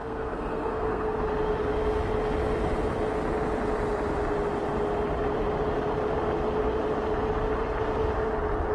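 Fat-tire mid-drive e-bike cruising at about 25 mph on pavement: a steady rush of wind and tire noise with a single steady whine held at one pitch, which drops slightly near the end.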